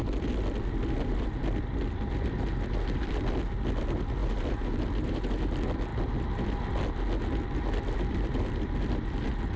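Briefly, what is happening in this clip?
Steady rumble and rush of wind and road noise from travelling.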